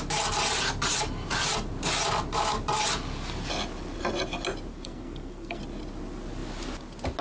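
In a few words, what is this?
file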